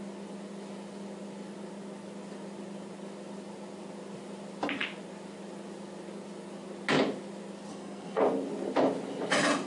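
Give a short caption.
Pool balls clacking during play: one sharp click.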